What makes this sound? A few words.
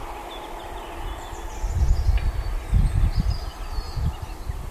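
wind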